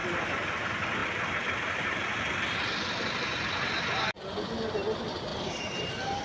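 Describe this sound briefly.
Steady noise of traffic on a flooded road, with vehicles idling and moving through standing water.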